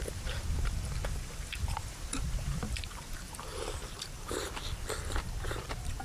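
People eating crab noodle soup: chewing and slurping noodles, with scattered small clicks of chopsticks and bowls, over a low steady rumble.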